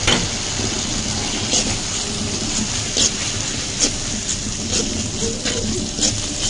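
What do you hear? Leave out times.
Onion and spice paste sizzling in hot oil in a pan as it is fried down, stirred and scraped with a metal spatula.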